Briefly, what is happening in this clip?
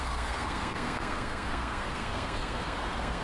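Street traffic running past a moving bicycle, a steady hiss of vehicles and riding noise.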